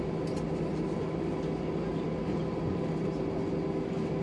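Airbus A320 cabin noise while taxiing: a steady hum from its IAE V2500 turbofans at low taxi power, several fixed tones over a rumble and a hiss.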